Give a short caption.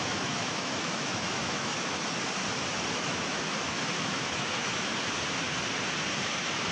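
Swollen, muddy floodwater rushing and churning through rapids, a steady loud rush of water with no change in level.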